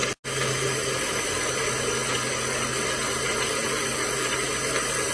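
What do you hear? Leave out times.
Countertop electric blender with a glass jar running at speed, crushing ice cubes into a mint drink.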